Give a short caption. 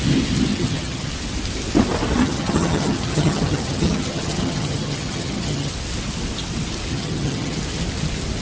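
Steady rain falling, with low rumbles of thunder that swell and fade several times.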